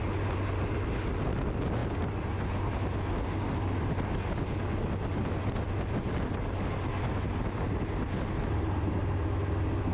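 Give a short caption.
Moving passenger train heard from inside a carriage with open windows: a steady running rumble with a low hum, plus wind blowing in through the windows.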